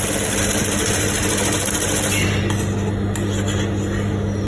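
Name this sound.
sewing machine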